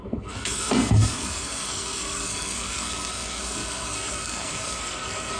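Kitchen sink tap turned on and running steadily into the sink, with a knock about a second in.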